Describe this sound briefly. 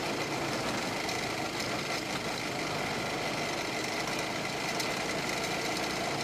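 Small race car engine running hard under load, heard loud from an onboard camera.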